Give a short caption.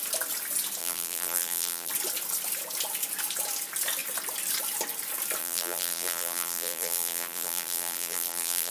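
Water dripping into a well: many drops falling in quick succession over a steady splashing hiss of water.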